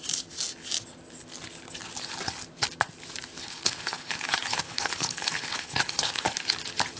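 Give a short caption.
A kitchen knife cutting raw pork belly on a wooden cutting board, in separate strokes.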